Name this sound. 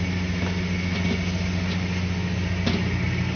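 motor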